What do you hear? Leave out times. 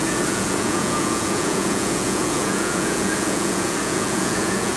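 A dynamic balancing machine spinning an SR20VE crankshaft with its flywheel fitted, giving a steady mechanical hum during a balance run. The assembly spins up normally, which the operator takes as the sign that it is not far out of balance, only a couple of grams.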